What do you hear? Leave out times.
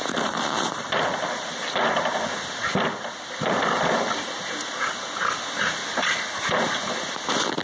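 Two dogs play-fighting at close quarters, growling and grunting in irregular bursts, with a few sharp sudden sounds from their wrestling.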